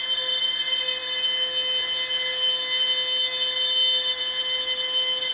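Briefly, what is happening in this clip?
A man's strained, high-pitched vocal noise, held steady and unbroken through a forced, fixed grin, played back from a video projected in a room.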